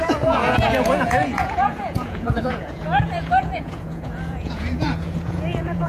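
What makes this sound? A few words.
football game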